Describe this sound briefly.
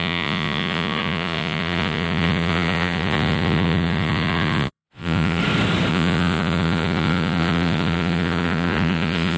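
Town street traffic, with motorbike and car engines running and passing on a wet road.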